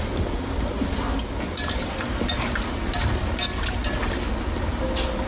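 Long wooden chopsticks stirring beef tendon in a pot, with scattered light clicks and scrapes against the pot as the food simmers with a faint sizzle. A steady low hum runs underneath.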